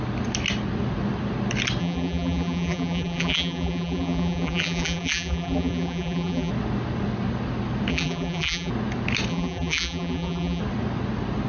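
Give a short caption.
Toughbuilt scraper utility knife's flip mechanism clicking as its head is worked again and again: about a dozen sharp clicks at irregular intervals, some in quick pairs or threes. The mechanism is not reliable, sometimes flipping and sometimes not, which the owner suspects is a defect.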